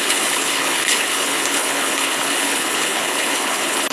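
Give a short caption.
Sliced onions sizzling steadily in hot oil in a pan. A metal spatula clinks against the pan a few times.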